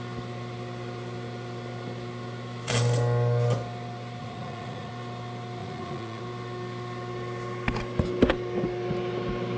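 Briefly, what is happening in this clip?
Vulcan Commander 225 transformer arc welder humming steadily.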